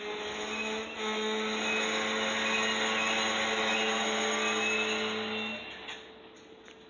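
A steady, pitched metallic squeal from the slow-moving loaded covered hopper cars of a freight train. It holds for about six seconds, then stops, leaving quieter rolling noise.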